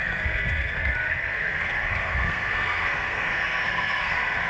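Tamiya 1/14-scale RC semi trucks driving: a steady whine from the electric motor and gearbox.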